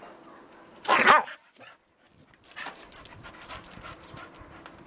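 Dog panting, with one loud bark about a second in.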